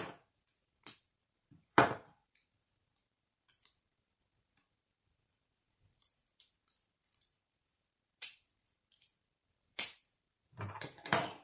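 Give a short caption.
K'nex plastic rods and connectors clicking and snapping together as they are fitted by hand: scattered sharp clicks with quiet gaps between them, and a few short spells of pieces rattling and knocking together.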